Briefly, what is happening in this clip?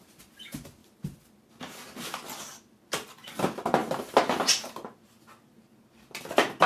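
Unpacking a cardboard box of flat-pack panels: cardboard and packing rustling and scraping in irregular bursts as white boards are pulled out and laid down, with a few sharper knocks.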